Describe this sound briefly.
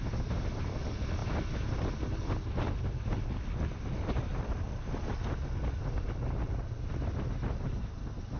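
Riding noise from a moving motorcycle: a steady low rumble of engine and wind on the microphone.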